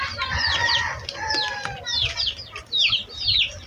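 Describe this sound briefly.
Birds calling.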